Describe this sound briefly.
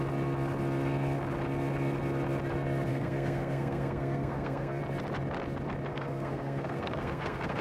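Speedboat engine running at a steady pitch at cruising speed, with water rushing and spraying off the hull and wind buffeting the microphone.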